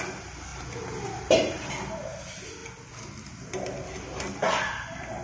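Urad dal vadas sizzling in hot oil with a steady hiss while a wire skimmer lifts them out, clinking and scraping against the metal pan about six times.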